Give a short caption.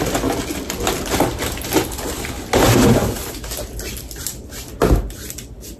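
Rustling and small clicks and knocks of a shipping box's contents being handled.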